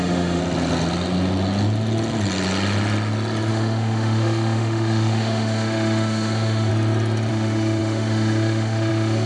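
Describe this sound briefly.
Oliver 880 farm tractor engine pulling a weight-transfer sled at full throttle.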